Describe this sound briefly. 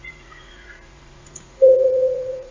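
Computer mouse clicking a few times, sharp and single.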